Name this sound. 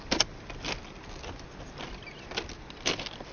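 footsteps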